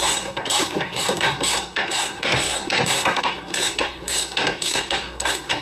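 Hand ratchet wrench clicking in short back-and-forth swings, about two or three strokes a second, turning a floorboard mounting bolt on a motorcycle.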